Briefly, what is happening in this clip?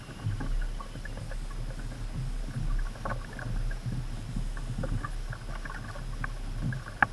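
Water lapping and slapping against the hull of a Hobie Adventure Island sailing kayak under way, in many small irregular splashes over a low steady rumble.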